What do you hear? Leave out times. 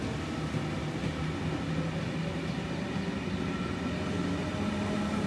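Intercity V set double-deck electric train running past along the platform: a steady rumble of wheels and running gear.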